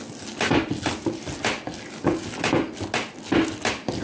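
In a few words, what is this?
meat kneading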